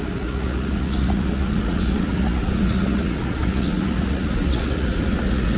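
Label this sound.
ambient noise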